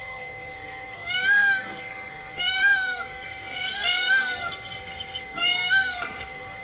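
An animal calling about five times in short mewing calls, each rising then falling in pitch, over a steady held background drone.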